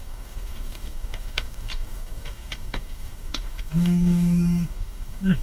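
Scattered keystrokes on a laptop keyboard, then a smartphone on the desk starts buzzing for an incoming call: one buzz of about a second, and a second buzz starting right at the end.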